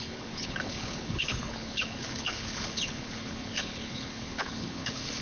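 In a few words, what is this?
bird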